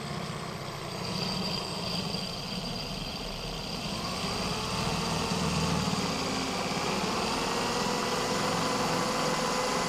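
DeWalt corded drill running a half-inch diamond bit that grinds into the bottom of a ceramic pot, cutting a half-moon starting notch from the side. The motor whine wavers in pitch as the pressure changes and winds down near the end.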